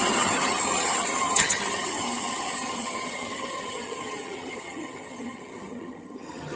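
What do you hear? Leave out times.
Portable bench-top table saw starting up and ripping a thick wooden plank lengthwise, its motor running loud and steady under load.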